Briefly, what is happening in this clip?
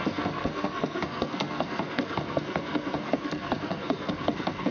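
4-inch scale Foster steam traction engine running under steam, its crankshaft and motion work clattering in a quick, even beat.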